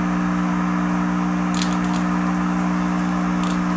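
Steady low hum, unchanging throughout, with a few faint soft rustles.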